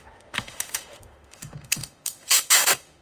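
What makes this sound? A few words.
adhesive tape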